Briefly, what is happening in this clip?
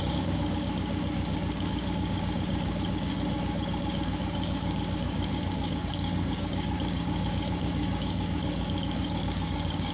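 1959 Daimler SP250's 2.5-litre V8 starting from cold: a few light clicks.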